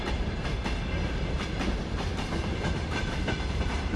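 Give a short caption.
Freight train wagons rolling past close by: a loud steady rumble with the clickety-clack of the wheelsets knocking over the rail joints.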